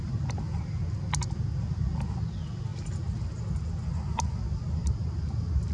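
Light, sharp clicks and crackles scattered about a second apart as a baby macaque handles pieces of dry peel on a rock, over a steady low rumble.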